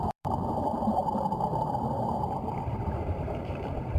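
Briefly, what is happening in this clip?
Underwater noise picked up by a submerged camera: a steady low rushing of water and streaming air bubbles from the walkers' air-fed diving helmets.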